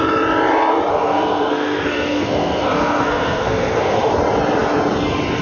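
Horn chord from the G scale model diesel locomotives, cutting off about half a second in. The long train of loaded car-carrier wagons then rolls past on the track with a steady rushing rumble of wheels on rail.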